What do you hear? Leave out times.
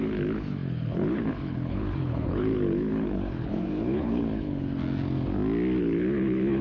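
A 2023 Yamaha YZ450F's 450 cc single-cylinder four-stroke engine being ridden hard around a motocross track. The engine revs up and falls back again and again.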